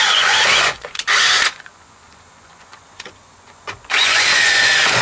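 Drill with a 7 mm socket driving hex-head screws into a plastic under-dash panel. It runs for about a second, gives a short burst, then after a pause of a few seconds runs for about another second.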